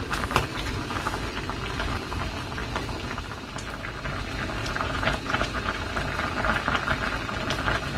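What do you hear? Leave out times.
Pot of food bubbling at a simmer: a soft, steady crackle of small bubbles.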